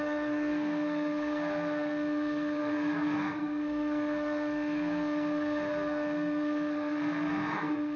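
St. John's IceCaps goal horn of the 2014-15 season: one long, loud, steady blast of a single low horn tone.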